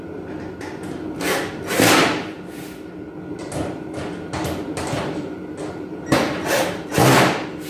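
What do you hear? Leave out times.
Metal cabinet panels being knocked and pushed into their slots during assembly, about a dozen sharp knocks and clanks in irregular clusters.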